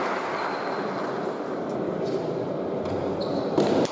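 Hall noise and spectators' chatter echoing in an indoor pelota court, with a few faint knocks and then, near the end, one sharp smack of the pelota ball.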